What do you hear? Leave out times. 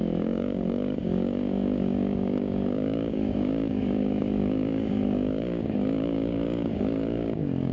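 Yamaha WR enduro motorcycle's four-stroke single-cylinder engine running while riding, its pitch rising and falling with the throttle.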